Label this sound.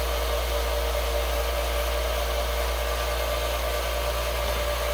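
belt sander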